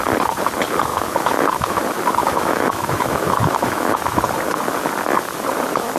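Horse's hooves walking on a dirt forest track strewn with fallen leaves: irregular hoof steps with the crackle of dry leaves underfoot.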